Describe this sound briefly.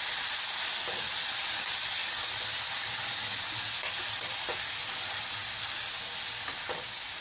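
Chopped banana stem frying in hot oil in a kadai, with curry leaves, chillies and soaked black dal, while it is stirred.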